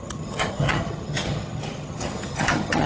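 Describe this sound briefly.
Kitchen handling noises: irregular knocks and clicks of items being moved about and doors or drawers opening and closing, as someone rummages for ingredients.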